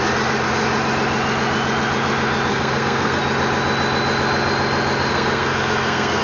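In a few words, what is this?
diesel engine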